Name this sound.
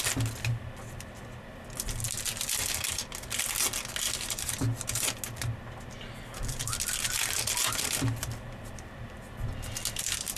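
plastic crinkling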